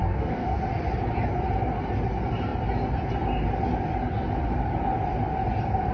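Kinki Sharyo–Kawasaki SP1900 electric train running at speed, heard from inside the carriage: a steady rumble of wheels on rail with a steady mid-pitched tone above it.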